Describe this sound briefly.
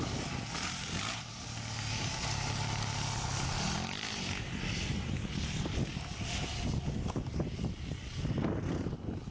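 Yamaha WR426F dirt bike's four-stroke single-cylinder engine running under load around a dirt track, its note rising and falling as the rider works the throttle.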